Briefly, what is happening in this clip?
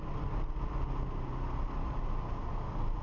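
Subaru BRZ's flat-four boxer engine, fitted with unequal-length headers and a Perrin exhaust, heard from inside the cabin under hard driving over steady road rumble.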